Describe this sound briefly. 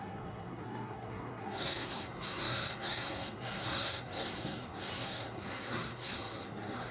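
Servo-driven quadruped robot moving through its demo program.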